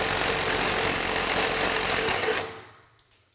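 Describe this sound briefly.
Power drill boring a large hole with a speed bore (spade) bit into the wooden edge of a door, the motor running steadily under load as the bit chews through the wood.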